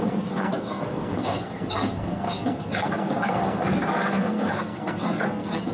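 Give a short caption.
Silage baler machine running: a steady hum under continuous irregular rattling and clattering from its moving mechanism as chopped fodder is fed through.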